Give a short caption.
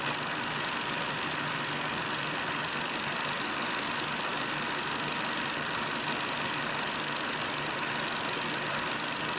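Steady hiss with a faint constant hum, unchanging throughout, with no footsteps, voices or other distinct sounds: the noise of an old recording.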